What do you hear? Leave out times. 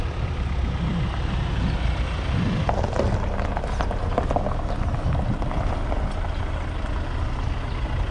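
Kia Sportage arriving on a gravel campsite lot with its engine running: a low, steady rumble.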